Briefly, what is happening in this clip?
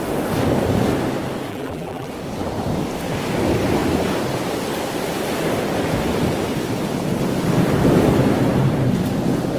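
Sound of sea surf.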